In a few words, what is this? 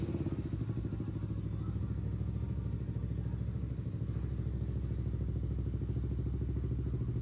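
motorcycle exhaust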